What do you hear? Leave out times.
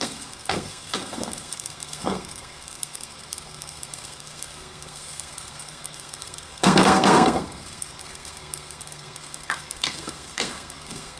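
Wooden spatulas scraping and knocking against a large metal pot as tiny dried fish are stir-fried, over a light sizzling hiss.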